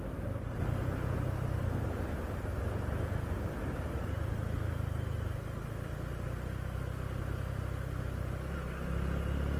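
Motorcycle engine running steadily while riding along an open road, heard from on board with wind and road noise. The engine note shifts a little a few times as the throttle changes.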